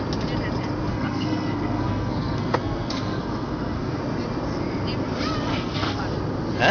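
Steady drone of an airliner cabin in flight, engine and airflow noise at an even level. A short click comes about two and a half seconds in, and faint voices are heard over the drone near the end.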